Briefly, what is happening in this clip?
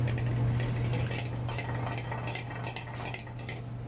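Steel sauté pans clanking and scraping against each other and the range grates: many scattered metallic clinks with short ringing, over a steady low hum.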